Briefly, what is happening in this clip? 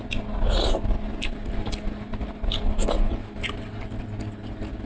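Close-miked eating sounds: chewing and wet mouth clicks, with fingers picking at rice and fish.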